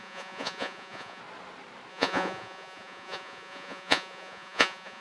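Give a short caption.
Handling clicks from clipping a multimeter test-lead clip onto a kitchen hood circuit board's output pin: about six short, sharp clicks and light knocks.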